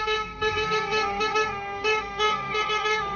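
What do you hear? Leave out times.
Several horns blaring together.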